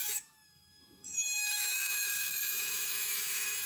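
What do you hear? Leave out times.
Handheld electric rotary grinder with a coarse-grit bit grinding into hard jade rough under a water drip, its motor whining steadily.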